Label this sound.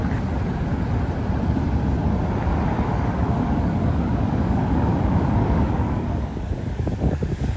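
car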